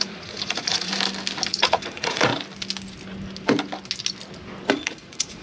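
Rusted-through steel sill of a VW Caddy van crackling and crunching as flakes of rotten metal are broken off by hand. Three sharp, louder cracks come in the second half over a faint steady hum; the sill is so corroded that it keeps breaking away.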